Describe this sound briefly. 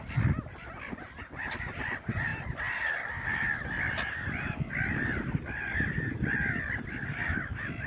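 A flock of gulls calling without a break: many short, harsh calls overlapping one another, over a low rumble.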